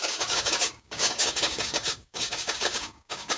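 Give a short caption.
Bristle brush scratching across a stretched canvas in oil paint.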